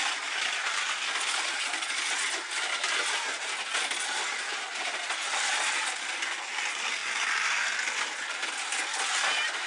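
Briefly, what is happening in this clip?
Slot cars racing round a plastic track.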